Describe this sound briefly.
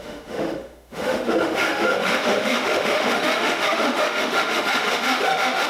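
Hand saw cutting through a wooden board in fast, even strokes.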